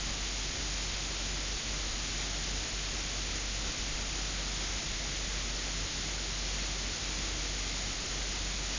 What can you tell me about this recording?
This is just static noise. Recorded from radio station web stream that has not started it's program yet, but the stream is up. Normalized to about -10 dB with audacity.